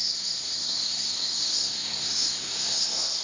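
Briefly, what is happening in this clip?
A dense chorus of cicadas buzzing steadily at a high pitch, with a fast pulsing shimmer.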